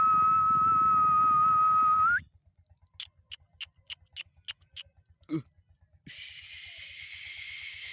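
A person whistles one long, steady note that lifts slightly at its end, then makes a quick series of about seven sharp clicks. A brief falling sweep follows, then a steady hiss near the end.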